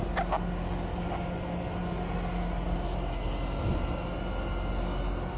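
A large vehicle engine running steadily: a low rumble with a steady hum, and two short clicks about half a second in.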